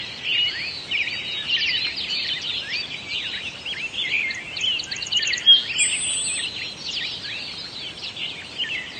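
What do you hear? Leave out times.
A busy chorus of songbirds chirping and trilling without a break, an outdoor birdsong ambience.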